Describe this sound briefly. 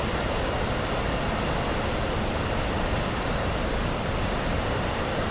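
Hair dryer blowing steadily, blended with pink noise into a constant, even hiss that does not change.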